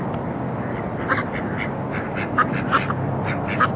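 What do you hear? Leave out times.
White domestic ducks quacking.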